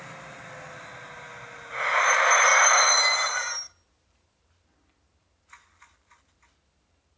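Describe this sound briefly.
Sound-fitted model Class 73 locomotive in electric mode: a steady running sound with a motor whine falling in pitch as the train slows to a stop.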